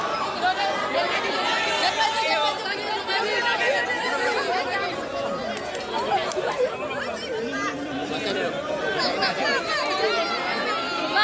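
A crowd of reporters all talking at once, with many voices overlapping in a continuous chatter.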